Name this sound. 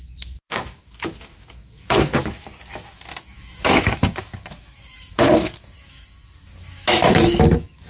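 impacts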